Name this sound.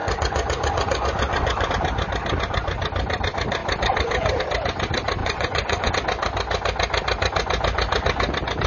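tractor engine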